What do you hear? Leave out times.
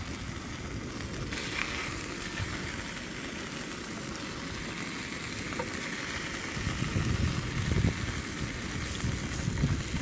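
Gusty wind rumbling on the microphone over a steady hiss of bacon slices sizzling in a frying pan on a gas camping stove.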